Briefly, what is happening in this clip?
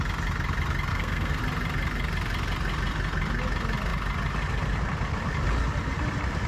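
An engine idling steadily, with the general chatter of a crowd around it.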